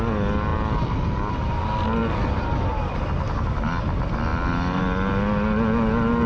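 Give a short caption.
A Yamaha PW50's small 49cc two-stroke single revving up and down over and over as it is ridden around a dirt track, heard from the bike under a constant low rumble.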